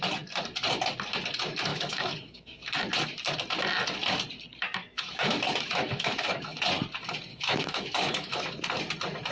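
Toothbrush bristles brushed quickly over a cat's face and chin fur, making a fast run of scratchy brushing strokes. The strokes stop briefly about 2.5 seconds in and again about 4.5 seconds in.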